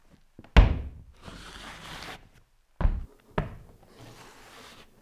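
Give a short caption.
Heavy pounding on a door.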